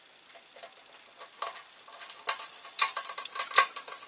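Light metallic clicks and taps as a hand handles the steel case of an Amiga 2000 power supply. They come irregularly after about a second and a half, and the loudest is near the end.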